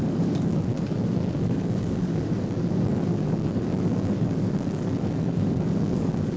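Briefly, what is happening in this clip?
Airliner cabin noise in cruise: the engines and rushing air make a steady low drone heard from a window seat.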